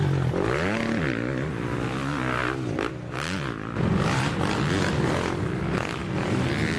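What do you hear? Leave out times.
Several motocross bikes racing on a dirt track, their engines revving hard with pitch rising and falling constantly as riders work the throttle and change gear.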